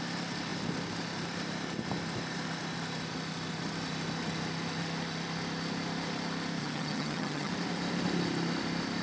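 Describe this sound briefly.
Engine of a small road vehicle running steadily while it drives along, with constant wind and road hiss on the microphone.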